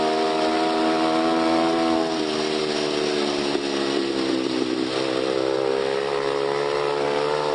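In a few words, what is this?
motorcycle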